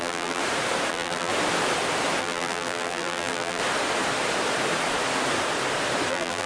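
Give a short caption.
Steady rushing of a shallow river running over rocky riffles.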